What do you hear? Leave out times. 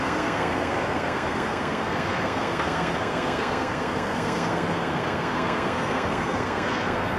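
Kobelco SK200 crawler excavator's diesel engine running steadily as the machine works.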